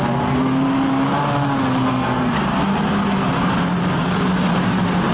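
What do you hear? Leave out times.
Several pre-1980 banger racing cars' engines running hard at once, their notes rising and falling as the drivers rev, lift off and accelerate around the track.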